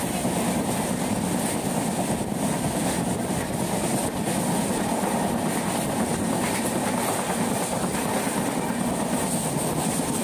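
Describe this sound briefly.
Train in motion heard from inside a carriage by the window: the steady rumble and clatter of the wheels on the track.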